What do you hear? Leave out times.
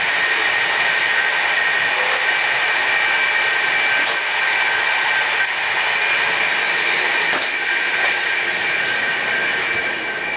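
Running noise of a moving passenger train heard from inside its vestibule and coach: a steady rush of wheels on rails with several steady high ringing tones.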